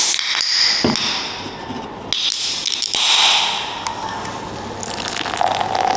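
Clear packing tape pressed down onto a cardboard box, then an aluminium soda can cracked open with sharp clicks of the pull tab and a hiss, then the drink poured into a glass.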